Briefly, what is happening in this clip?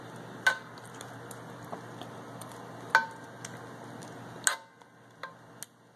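Metal spoon clinking and scraping against a cast iron Dutch oven while spreading thick condensed cheese soup.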